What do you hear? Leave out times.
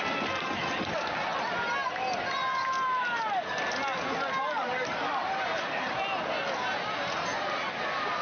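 Football crowd in the stands: many voices shouting and calling at once over a steady background din.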